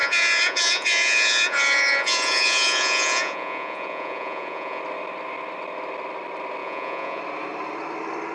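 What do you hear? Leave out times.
Hornby HM7000 Class 55 Deltic sound profile playing through a model locomotive's speaker, thin in the bass: the diesel engine drones steadily.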